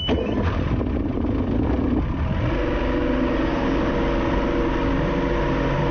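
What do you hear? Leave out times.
Wind on the microphone and chop slapping the hull of a drifting bass boat.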